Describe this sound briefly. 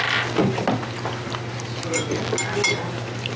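Dishes and cutlery clinking at a dining table: scattered light clicks.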